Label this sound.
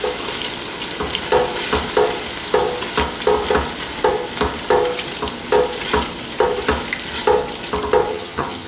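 stirring pot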